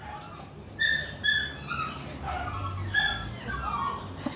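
Small dog crying out in a string of short, high-pitched yelps and whines while being bathed, a sign of distress at the wash; a sharp click comes near the end.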